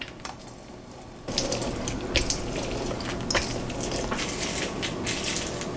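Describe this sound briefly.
A halved orange squeezed and twisted by hand on a stainless steel Bellacucina citrus squeezer.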